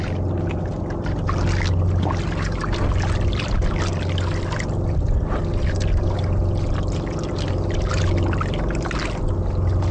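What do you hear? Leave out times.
Water sloshing and lapping around a small wooden outrigger fishing boat at sea, with irregular small splashes and a steady low hum underneath.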